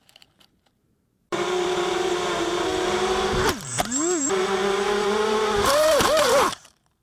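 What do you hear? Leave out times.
The four RCX H1806 2400KV brushless motors and 5-inch HQProp 5040 propellers of an FPV racing quadcopter, whining loudly in flight, the pitch wavering up and down with the throttle.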